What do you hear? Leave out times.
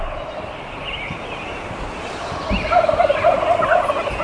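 Merriam's wild turkey gobblers gobbling off in the trees.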